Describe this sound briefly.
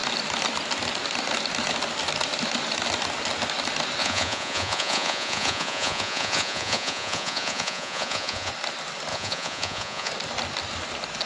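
HO scale model freight train running on Kato Unitrack.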